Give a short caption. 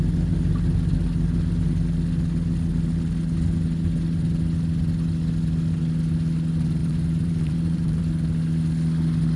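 Rotax 582 two-stroke engine of a Spectrum Beaver ultralight with wind on the microphone as it lands.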